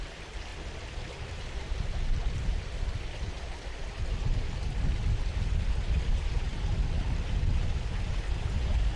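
Water from a small garden waterfall splashing steadily into a koi pond, with gusts of wind buffeting the microphone that set in about one and a half seconds in and grow stronger.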